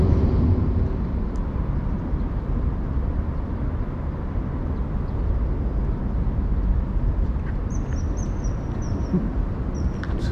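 Steady low outdoor rumble, with a short run of high chirps about seven and a half seconds in.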